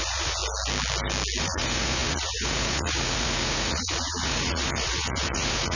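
Steady static hiss with a low electrical hum under it; no speech comes through.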